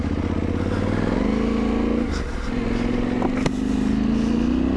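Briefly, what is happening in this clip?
Yamaha Ténéré 700's parallel-twin engine pulling away and accelerating through the gears.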